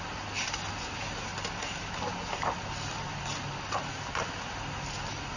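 A paper picture-book page being turned by hand and pressed flat, with a few brief soft rustles and taps of hands on paper over a steady low hum.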